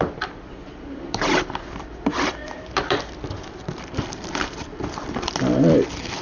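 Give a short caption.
Trading-card packaging being opened and handled: wrapper crinkling and tearing, with scattered sharp clicks and taps.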